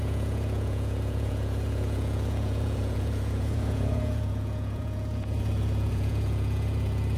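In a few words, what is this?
tractor engine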